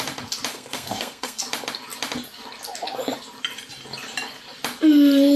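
Metal spoon clinking and scraping against a ceramic plate in a run of light, irregular taps. About four and a half seconds in, a voice starts humming one steady note.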